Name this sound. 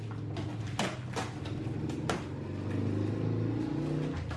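vehicle engine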